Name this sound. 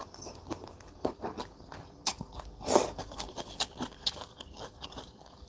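eating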